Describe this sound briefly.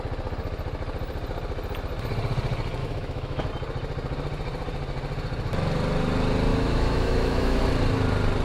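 BMW G310GS's single-cylinder engine running as the motorcycle rides slowly along.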